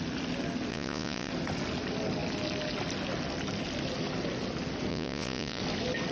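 Chicken pieces deep-frying in a karahi wok of hot oil: a steady sizzle, with a few light clinks of metal utensils.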